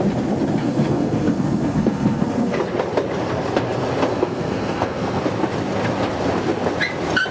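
Two-foot narrow-gauge passenger train running along the track, heard from aboard an open carriage: a steady rumble with the clickety-clack of wheels over rail joints.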